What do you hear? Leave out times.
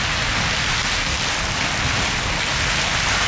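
Riverside Geyser in eruption: a steady rushing hiss of its water and steam column, with a low wind rumble on the microphone.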